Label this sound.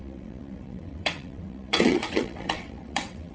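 cat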